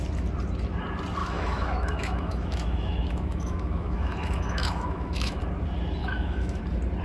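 Steady low outdoor rumble of wind and distant traffic, with scattered small clicks and rustles from the phone being handled.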